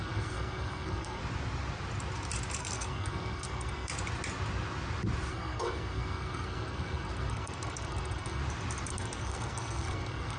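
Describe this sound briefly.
Tiny plastic pieces of a miniature toy kitchen set, including a small clear mug and bottle, clicking, tapping and rattling as they are picked up and set down on a small plastic table. The clicks come scattered and irregular.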